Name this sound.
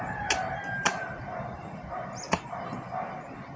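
bamboo chopping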